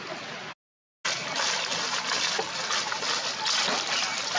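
Dry leaf litter rustling and crackling under a long-tailed macaque's feet as it walks, a steady crackling hiss with sharper crackles. The sound cuts out completely for about half a second about a second in.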